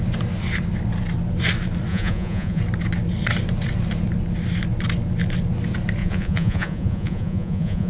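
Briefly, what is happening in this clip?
Scissors cutting through a sheet of paper: irregular snips and paper rustling over a steady low hum.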